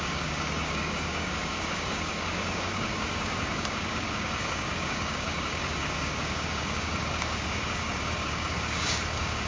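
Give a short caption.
Weatherly 620B crop-duster's engine and propeller running steadily through landing rollout and taxi.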